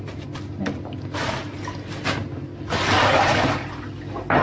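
Hands squishing and kneading a wet ground-meat and coarse-bulgur filling in a plastic bowl: scattered soft wet squelches and taps, with a longer burst of rustling noise just after three seconds.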